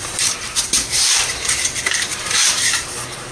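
Heavyweight insulating slot paper being pushed and rubbed into the slots of a steel motor stator: a handful of short scraping and rustling sounds.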